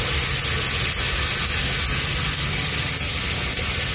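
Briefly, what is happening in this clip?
Backyard chickens.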